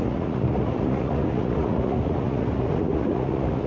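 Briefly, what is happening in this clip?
Steady rush of a river's flowing water, an even noise with no break.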